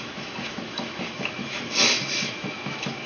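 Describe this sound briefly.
Raw whole onions being bitten and chewed.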